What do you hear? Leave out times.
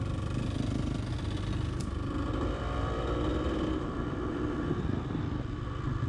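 Dirt bike engine running while under way at moderate speed, with the throttle opening and easing through the ride.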